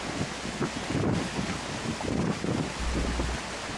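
Wind buffeting the microphone over a soft wash of surf breaking on a rock wall, with a low gust rumble about three seconds in.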